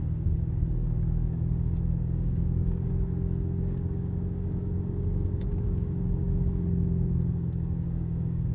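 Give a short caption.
Lamborghini Urus twin-turbo V8 engine running at steady cruise, heard from inside the cabin.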